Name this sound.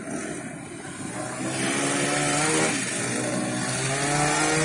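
van engine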